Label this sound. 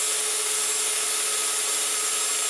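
CNC router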